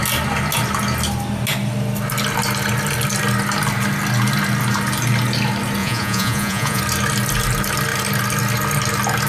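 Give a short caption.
1980s Armitage Shanks Kensington low-level toilet cistern refilling through its fill valve, water rushing in with a steady hiss.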